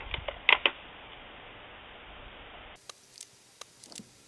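Bolt of a UTG L96 spring-powered bolt-action airsoft sniper rifle being worked: a few sharp clicks in the first second, the two loudest close together just under a second in.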